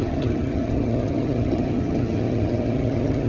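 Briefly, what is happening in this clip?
Osaka Monorail 1000-series train running between stations, heard from inside the car: a steady low rumble from the running gear.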